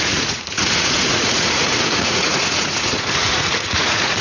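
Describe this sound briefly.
Thin metallic foil crinkling and rustling as it is squeezed and crumpled by hand.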